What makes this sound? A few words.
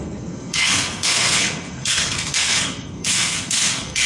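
impacts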